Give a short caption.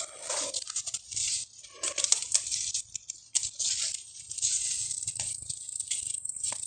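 Pepper plant leaves rustling and brushing against the phone as a hand parts the foliage, irregular and on and off.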